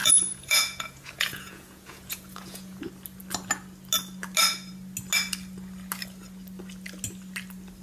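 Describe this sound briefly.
A toddler eating pasta with her fingers in a plastic high chair: irregular small clicks and taps from mouth, fingers and tray.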